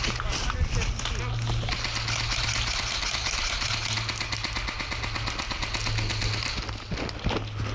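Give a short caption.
Airsoft electric guns (AEGs) firing in rapid, rattling bursts during a game, with faint voices.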